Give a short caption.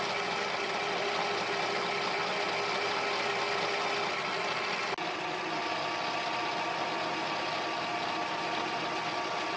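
A mini lathe running under cut, its tool turning down the outside diameter of a 6061 aluminium pulley blank on an arbor.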